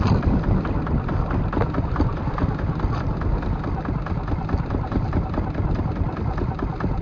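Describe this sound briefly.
Kubota diesel boat engine running steadily with a rapid, even beat, heard close up.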